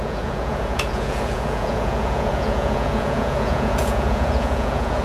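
Steady low mechanical rumble inside the bus cabin, broken by a few short sharp clicks. The first click, right at the start, is a wall light switch being pressed.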